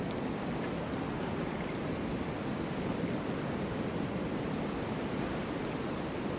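Strong blizzard wind blowing steadily, an even rushing noise with no separate gusts standing out.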